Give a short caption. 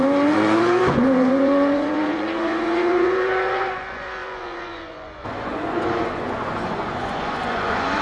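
Porsche 911 flat-six engines, a GT3 road car, a 935 K3 race car and a 911 R, accelerating hard one after another, each engine note rising in long sweeps and dropping at the gear changes.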